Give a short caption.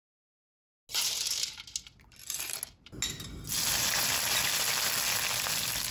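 River snails in their shells stir-frying in a carbon steel wok: hot oil sizzling, with the metal spatula and shells clinking against the wok.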